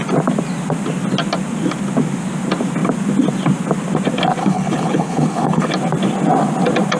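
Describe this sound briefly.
An Allen key driving the mounting screw into a hatch-brace bracket by hand: a run of irregular light metallic clicks and taps over a steady low hum.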